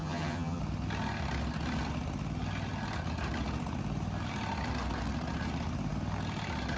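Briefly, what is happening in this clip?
Bandit ZT1844 stump grinder's gas engine running steadily up close, its pitch shifting a little.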